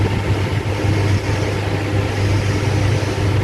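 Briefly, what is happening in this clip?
Steady low background hum with no distinct strokes or knocks.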